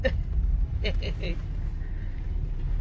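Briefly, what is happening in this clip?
Steady low road and engine rumble of a moving car, heard from inside the cabin.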